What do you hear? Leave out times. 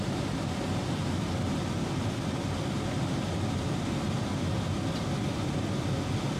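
Steady airliner cabin noise in flight: an even, low rush of engine and airflow noise that does not change.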